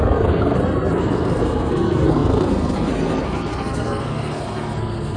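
Several military helicopters flying overhead, their rotors making a steady, rapid chop that grows slightly fainter toward the end.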